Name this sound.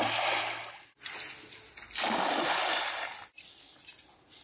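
cast net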